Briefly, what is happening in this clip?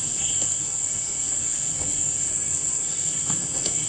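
Steady high-pitched drone of an insect chorus in summer woods.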